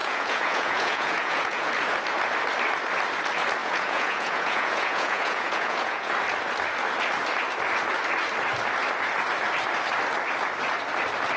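A large crowd applauding, a dense and steady mass of clapping.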